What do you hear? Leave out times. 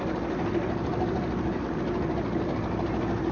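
Steady drone of a boat's engine.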